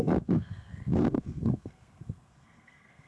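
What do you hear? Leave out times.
Wind buffeting the microphone in gusts.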